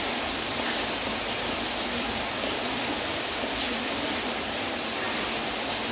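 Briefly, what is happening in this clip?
Heavy rain falling, a steady unbroken hiss.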